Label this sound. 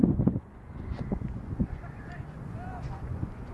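traffic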